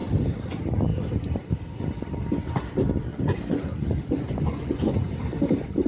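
Wheels of the 17038 Hisar–Secunderabad Express clattering over rail joints and points as the train rolls in, heard from aboard the coach: an irregular run of knocks over a steady rumble.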